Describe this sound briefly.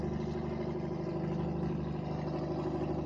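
Nissan Skyline R32's engine idling steadily through its exhaust.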